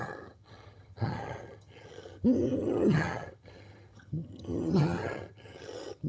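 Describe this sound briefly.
A man breathing hard under exertion.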